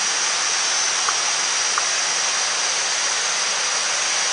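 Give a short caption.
Steady rushing background noise with a high, even whine over it. A few faint clicks from a knife on a wooden cutting board.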